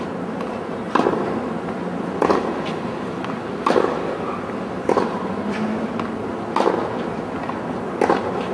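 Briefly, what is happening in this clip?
Tennis ball struck with a racket in a steady practice rally.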